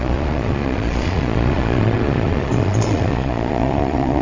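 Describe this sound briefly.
Light-rail tram of the Aarhus Letbane passing at low speed.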